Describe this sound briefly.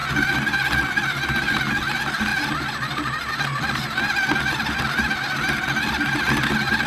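Brushed electric motor and gear drivetrain of an HB P1001 RC rock crawler whirring steadily as it drives over grass, heard close up from a camera riding in its cab.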